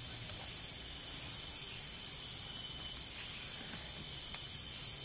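Insects chirping faintly: a steady high trill with repeated trains of quick pulsed chirps. One sharp click sounds about four and a half seconds in.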